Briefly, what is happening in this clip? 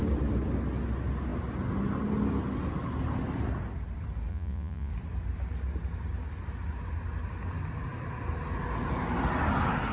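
Road traffic: vehicles passing on a street over a steady low rumble.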